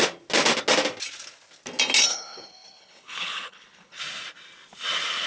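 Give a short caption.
Hooked metal poker scraping on the steel top of a small wood-burning stove.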